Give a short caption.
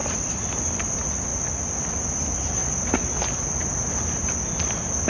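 Steady high-pitched chorus of insects in late-summer woods, with scattered footsteps crunching on dry leaves and twigs.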